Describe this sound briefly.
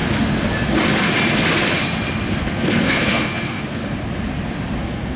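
Freight cars of a BNSF local train rolling past, their wheels clattering over the rails.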